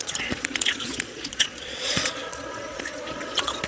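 Close-up chewing of a mouthful of chicken biryani: irregular wet mouth clicks and smacks, busiest in the first second and a half and again near the end.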